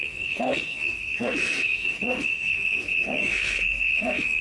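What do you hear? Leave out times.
Night chorus: insects chirring steadily at a high pitch.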